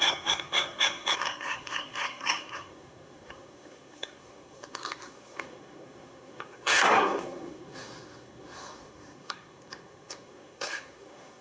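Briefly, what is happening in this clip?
Metalworking on steel bottle-jack parts.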